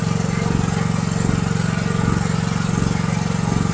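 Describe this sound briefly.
Small single-cylinder air-cooled gasoline engine of a mini excavator idling steadily at a high idle even with the throttle at its lowest setting: the throttle cable is fouling the throttle lever so the engine cannot idle down.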